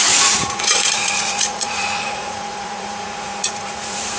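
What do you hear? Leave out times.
Paper towels rustling as a metal part is wiped.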